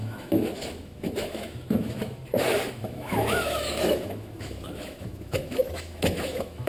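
A plastic spreader card dragged over the urethane-coated fabric skin of a skin-on-frame kayak, giving irregular scraping and rubbing with a few sharp knocks, under a low steady hum.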